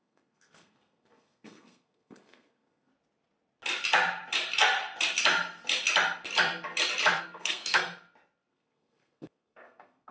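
Metal clattering and rattling for about four and a half seconds as a Vauxhall Frontera five-speed gearbox on a steel castor dolly is rolled across a concrete floor up to a Saab B234 engine. A few light knocks come before it, and a few sharp clicks follow near the end as the gearbox meets the engine.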